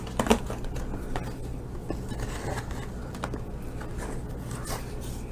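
Sparse light clicks, taps and rustles from a clear plastic tray and a cardstock strip being handled over white embossing powder.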